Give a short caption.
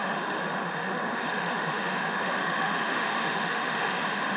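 Two handheld gas torches burning side by side with a steady hiss of flame, heating seized, corrosion-frozen bolts where they pass through an aluminum horn bell to free them.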